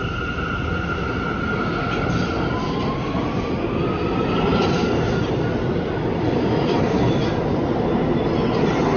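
New York City subway train pulling out of an underground station. Its motors whine, rising in pitch as it picks up speed, over the steady rumble and clatter of steel wheels on rail.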